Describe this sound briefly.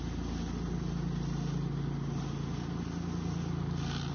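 Gas-engine pressure washer running steadily under spraying water, a continuous engine drone with water hiss.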